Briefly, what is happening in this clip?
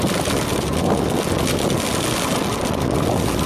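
Steady rush of wind and road noise while riding a bicycle, with wind buffeting the microphone and a few sharp knocks from bumps in the road.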